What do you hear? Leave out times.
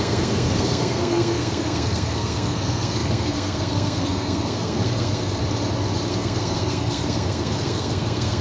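Isuzu tractor truck heard from inside its cab while driving slowly: steady engine running with road noise and cab rattle. It eases off a little.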